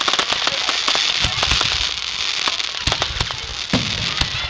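Fireworks finale: a dense rapid crackle and a steady hiss from ground fountains and rising comets, with several deep thuds of shells from about one and a half seconds in.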